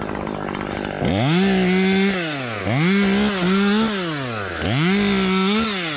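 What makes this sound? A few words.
chainsaw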